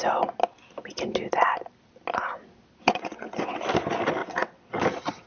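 Soft, whispered speech in short phrases, with light clicks and taps from a cardboard box being handled and tilted.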